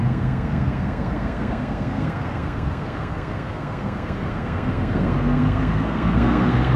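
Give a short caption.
Outdoor city ambience recorded while walking: footsteps and distant voices.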